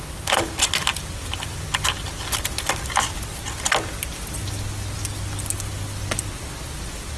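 Eurasian bullfinch pecking at sunflower seeds in a feeder tray: a scatter of sharp, irregular clicks and taps, the loudest just under half a second in and about three and a half seconds in, over a low steady hum.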